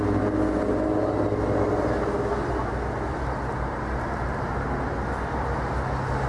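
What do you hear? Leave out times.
Busy city street traffic: a steady wash of cars and buses passing.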